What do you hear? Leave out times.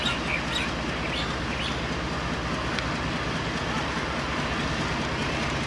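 Diesel-electric freight locomotive hauling a container train, its engine running with a steady deep drone as it approaches.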